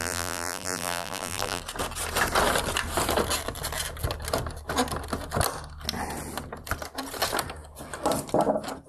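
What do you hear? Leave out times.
Hard plastic clicking, creaking and scraping as chrome trim is worked loose from a Mercedes-Benz S-Class LED headlight housing.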